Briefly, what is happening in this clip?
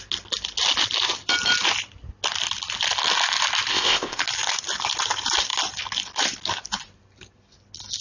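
Indian ringneck parrot's beak tugging and tearing at the plastic wrapper of a biscuit packet: irregular crinkling and crackling of plastic, broken by a few short pauses.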